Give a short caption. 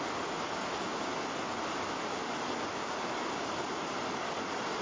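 Steady rushing of water flowing along a narrow canal.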